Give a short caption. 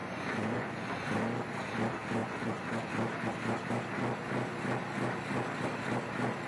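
Scania truck's diesel engine being revved unevenly.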